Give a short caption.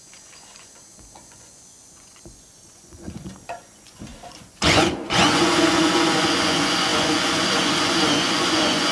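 Cordless drill spinning a hole saw in reverse to cut a hole through a plastic water tank's wall. He runs it in reverse because the teeth bite too hard going forward.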